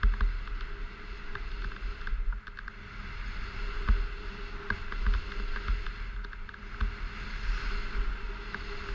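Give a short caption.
Wind buffeting an action camera's microphone during a fast ski descent, with skis hissing through powder snow and scattered knocks.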